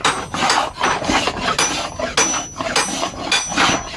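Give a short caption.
Knife shaving and scraping along a wooden mandau (machete) replica blade being carved by hand: a long run of short, irregular scraping strokes.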